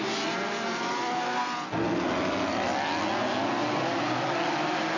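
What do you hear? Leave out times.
A pack of race car engines running on the track, several at once, their pitch rising and falling as drivers get on and off the throttle through the turns.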